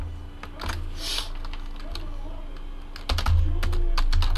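Typing on a computer keyboard: a run of quick key clicks, busier and louder in the second half, over a low steady hum.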